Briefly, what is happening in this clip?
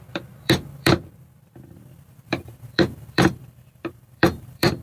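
A small hammer tapping a wooden block held over a cigar box guitar's fingerboard, driving fret wire into its slot.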